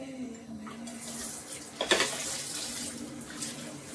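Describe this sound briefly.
Dishes being washed by hand at a stainless steel sink.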